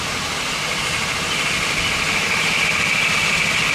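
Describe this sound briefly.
Large-scale model diesel locomotive hauling a long train of tank cars around the track.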